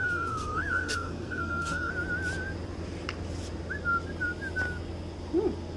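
A person whistling to call a puppy: one long warbling whistle, then a shorter, broken whistle about three and a half seconds in.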